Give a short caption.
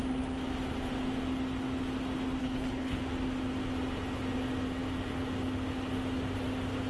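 Claas Lexion combine harvester running steadily at working revs with a constant hum.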